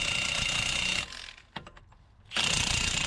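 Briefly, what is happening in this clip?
Milwaukee 2767-20 half-inch cordless impact wrench hammering on a truck wheel's lug nuts.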